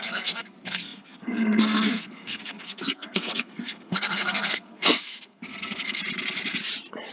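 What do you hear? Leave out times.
Pen stylus scratching across a drawing tablet's surface in quick, repeated shading strokes, with a few short pauses between runs.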